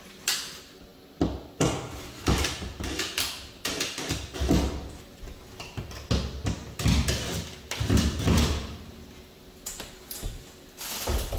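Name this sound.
cordless drill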